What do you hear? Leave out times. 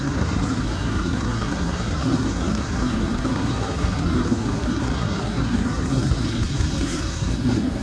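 Steady low rumble of road vehicles idling, held at the lowered level-crossing barriers.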